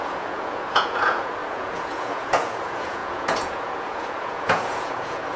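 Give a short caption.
Steel ladle stirring thick carrot kheer in a stainless-steel pot, knocking sharply against the pot's side now and then, about seven clinks at irregular intervals over a steady low hiss. This is the final stir as cardamom powder is mixed in.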